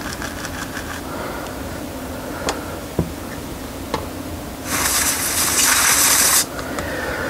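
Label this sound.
compressed air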